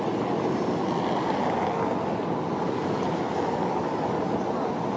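A tram running along its rails, heard from aboard as a steady running noise.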